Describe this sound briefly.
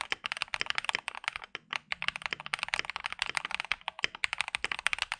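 Fast, continuous typing on a Thunderobot K104 mechanical keyboard with Feker Matcha switches, modded with lower case foam, two layers of tape mod and tuned, lubed stabilizers.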